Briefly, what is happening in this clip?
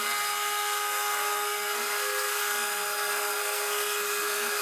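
CNC router spindle milling 6061 aluminium with an end mill: a steady high whine over the cutting noise.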